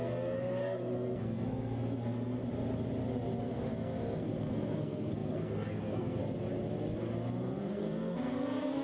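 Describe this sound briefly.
Vehicle engine running, its pitch rising and falling as it revs.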